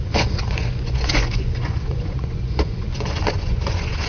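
Small clicks and rattles of fishing tackle being handled in a plastic tackle box, several irregular knocks, over a steady low rumble.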